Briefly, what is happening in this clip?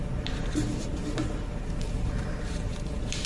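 Origami paper being folded and creased by hand: soft rustling with scattered crisp clicks.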